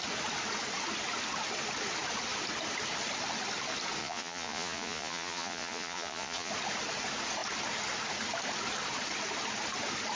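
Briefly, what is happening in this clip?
Shallow forest stream trickling over rocks, a steady even rush of running water.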